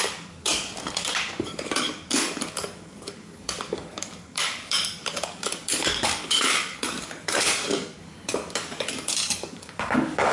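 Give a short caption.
Thin sheet tin of a vintage toy car crunching, crumpling and scraping under heavy lug-soled combat boots, in many irregular stomps and grinds with loose metal pieces clinking.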